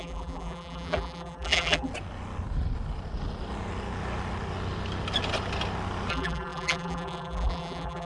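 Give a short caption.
Portable band sawmill's engine idling steadily with the blade stopped, while scattered sharp knocks and clanks come as the log is worked on the mill bed with a cant hook.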